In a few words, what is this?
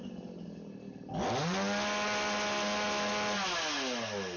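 chainsaw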